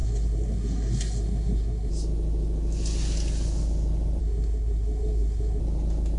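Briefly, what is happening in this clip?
Steady low hum inside a stationary car's cabin.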